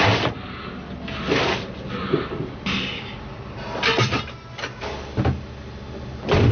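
Tools and a steel trolley jack being packed into the back of a van: a short rush of noise at the very start, then irregular clunks and knocks, the loudest near the end.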